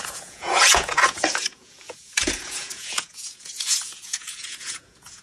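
Fiskars sliding paper trimmer cutting a piece of card: a short stroke of the blade along its rail right at the start and another about half a second in, with a couple of knocks against the table. Then fainter paper rustling as the cut piece is handled.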